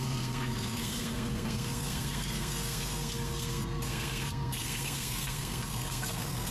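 Air compressor running: a steady buzzing hum with a low drone that does not change.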